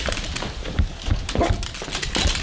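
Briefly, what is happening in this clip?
A small dachshund's claws clicking and tapping on a hardwood floor as it trots about, a quick run of sharp irregular taps.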